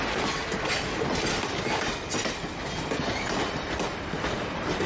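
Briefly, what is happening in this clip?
Train wheels clicking over rail joints throughout.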